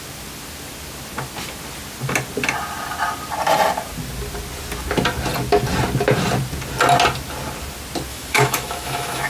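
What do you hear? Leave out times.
Hands threading a sewing machine: irregular small clicks and ticks from the machine's parts, with soft rustling of thread being drawn through the needle.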